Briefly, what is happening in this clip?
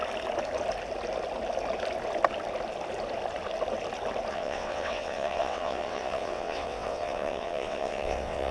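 Steady rush of a shallow, rocky river flowing, with a few faint clicks on top.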